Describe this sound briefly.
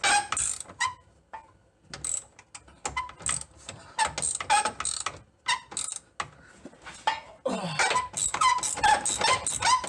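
Hand ratchet wrench clicking rapidly as it is swung back and forth on a spring mount bracket bolt.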